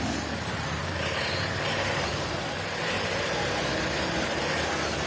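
Tourist road train's engine running low and steady as the train gets under way.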